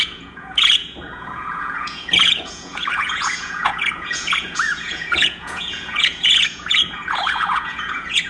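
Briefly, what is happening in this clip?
Budgerigar squawking and chattering.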